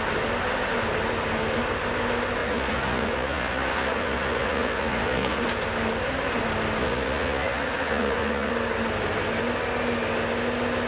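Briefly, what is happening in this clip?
Scania R650 V8 timber truck running to power its truck-mounted Palfinger crane, a steady engine-and-hydraulic drone whose pitch wavers slightly as the crane works.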